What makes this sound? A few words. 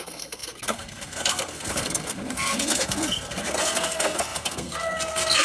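pigeon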